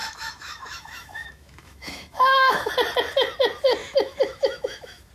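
An older woman laughing helplessly. Soft laughter at first, then about two seconds in a loud high drawn-out note breaks into a run of short falling 'ha' bursts, about four a second, that trail off near the end.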